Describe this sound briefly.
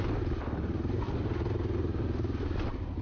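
Enduro motorcycle engine running while being ridden.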